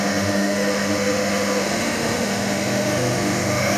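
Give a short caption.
Washing machine universal motor running unloaded on a speed controller, a loud steady whine.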